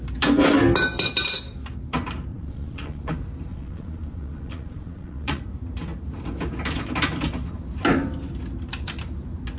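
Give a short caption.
Metal tools and fasteners clinking and clanking as a nut is worked onto a crossmember bolt by hand under a vehicle.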